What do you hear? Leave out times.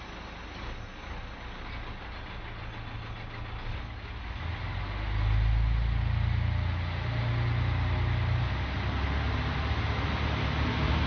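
Kashima Rinkai Railway diesel railcar pulling out of a station.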